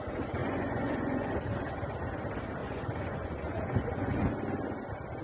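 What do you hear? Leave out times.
Steady engine rumble and road noise heard from a vehicle moving slowly along a street.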